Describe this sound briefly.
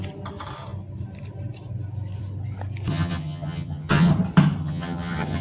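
A few knocks and clicks over a low steady hum.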